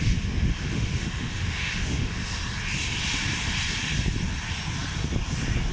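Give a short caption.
Airliner engine noise.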